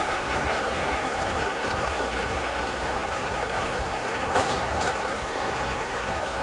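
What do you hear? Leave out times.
A pan of vegetables sizzling on the stove, a steady hiss.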